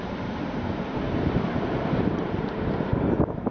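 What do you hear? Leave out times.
Airbus A350-941 with two Rolls-Royce Trent XWB turbofans on landing approach, passing low overhead.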